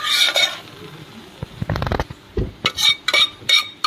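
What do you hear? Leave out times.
A steel spoon scrapes and knocks cooked rice out of a black pressure cooker pot into a steel pan: three runs of sharp metal clinks and taps.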